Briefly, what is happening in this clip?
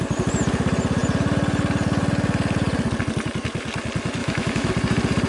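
Small motorcycle engine running while riding along.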